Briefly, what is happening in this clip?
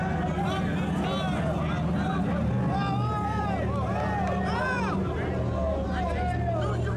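Pickup truck engine held at high revs during a burnout, a steady drone whose pitch steps up and down a couple of times, under a crowd's shouting and chatter.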